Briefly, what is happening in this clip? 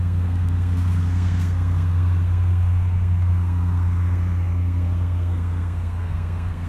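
A motor vehicle engine running with a steady low hum.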